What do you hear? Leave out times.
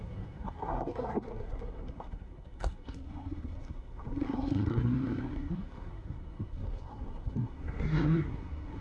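Hero Xpulse 200's single-cylinder engine being ridden over a rough dirt trail.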